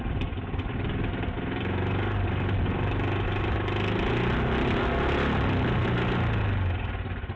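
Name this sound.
boat engine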